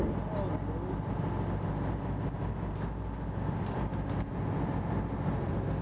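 Boat engine running steadily while the boat is under way, a loud low rumble with the rush of wind and water over it; it comes up suddenly at the start.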